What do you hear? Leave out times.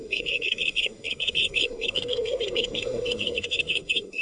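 Birds chirping and calling: varied high chirps and trills in separate stretches that start and stop abruptly, with some insect-like buzzing.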